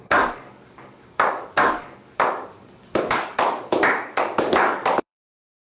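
A slow clap: single hand claps, each trailing a short echo, start about a second apart and speed up to about five a second, then cut off suddenly.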